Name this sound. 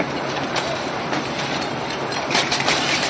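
noise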